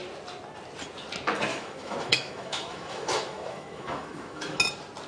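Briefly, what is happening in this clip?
Irregular clatter and knocks of tableware on a table.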